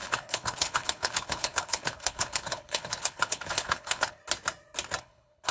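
A 1942 Remington Envoy manual portable typewriter being typed on quickly, its type bars striking the freshly re-covered platen several times a second. The keystrokes thin out to a few separate strikes near the end.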